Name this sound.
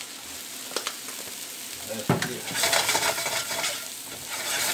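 frying food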